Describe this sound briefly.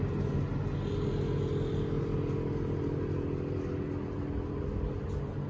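Countertop electric oven humming steadily, with several sharp clinks and knocks from the metal cake pan being handled.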